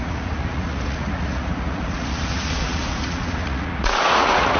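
Color Thunder Black Edition firecracker going off with one sharp bang about four seconds in, at the end of its long preburner, followed by a short echo.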